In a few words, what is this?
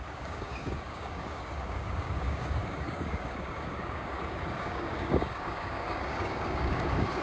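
semi truck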